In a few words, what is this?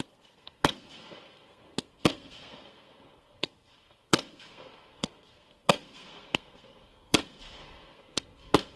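fireworks cake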